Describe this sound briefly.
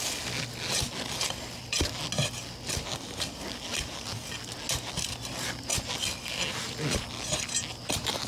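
Shovel digging a planting hole.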